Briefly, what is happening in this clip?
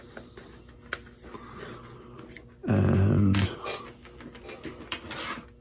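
Scattered small clicks and taps from carving bits and a rotary carving handpiece being handled.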